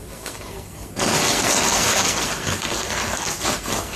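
Clear plastic packing sheet crinkling and rustling as it is handled during unboxing, starting about a second in and running on steadily.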